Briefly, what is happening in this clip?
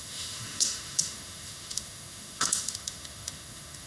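Mahjong tiles clacking on the table as players draw and discard in turn: a scatter of sharp, irregular clicks.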